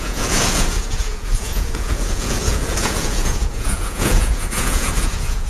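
Freight train rolling past: a steady low rumble of boxcar wheels on the rails, with clacks from the wheels crossing rail joints about every second or so.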